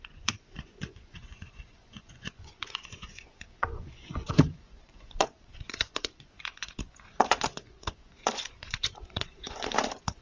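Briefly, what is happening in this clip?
A bar of soap being shaved with a blade and its shavings crumbled between the fingers. It gives a run of crisp crackles and snaps.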